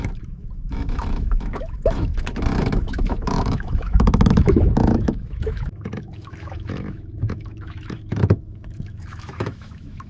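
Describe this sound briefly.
Water lapping against the hull of a small wooden outrigger boat drifting at sea, with scattered light knocks.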